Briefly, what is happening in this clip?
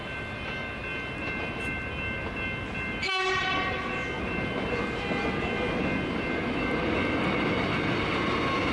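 Siemens electric multiple unit pulling away with the rising whine of its traction motors and wheel noise on the rails.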